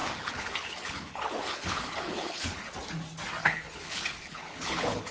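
Footsteps of several people splashing and sloshing through shallow water along a mine gangway floor, in an uneven run of steps.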